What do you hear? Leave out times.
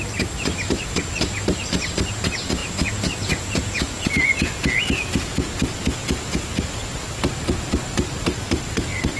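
Machete blade chopping into packed sandy soil.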